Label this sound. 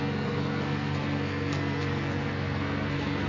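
machine hum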